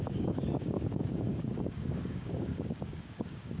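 Sandstorm wind buffeting the microphone: a loud, rumbling rush that surges and eases in gusts.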